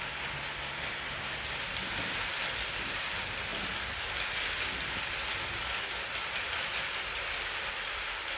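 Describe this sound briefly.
HO-scale model passenger train rolling along the layout track, a steady hiss of small metal wheels on the rails with a light uneven rumble underneath.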